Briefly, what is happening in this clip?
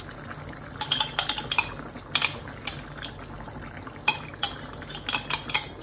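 Beef rendang simmering in a wok, with knocks and clinks of cookware.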